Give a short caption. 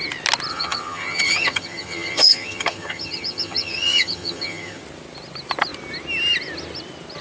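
Eurasian coots calling on the water: a run of high, wavering calls.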